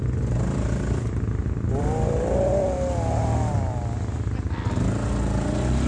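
ATV engine running as the quad drives through water, with water splashing and hissing around the wheels. A person's voice calls out in a long wavering shout about midway.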